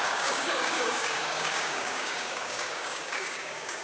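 Audience applause mixed with laughter, loudest at the start and dying away gradually.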